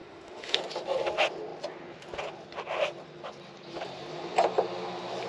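Scraping, rubbing and irregular clicks of a gloved hand working metal subframe bushing collars into the rubber rear subframe bushings, with one sharp knock about five seconds in.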